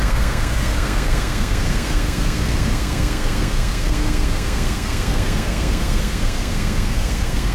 Via Bellosguardo, Trieste, Italy - nocturnal sonic scape